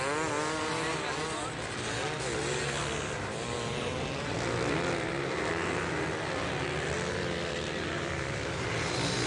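A pack of enduro motorcycles racing through deep sand, many engines revving at once, their pitches rising and falling as riders open and close the throttle.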